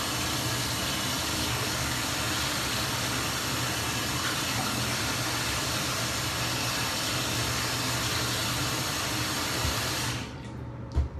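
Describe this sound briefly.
Water running hard into a bathtub, rinsing the scrubbed tub.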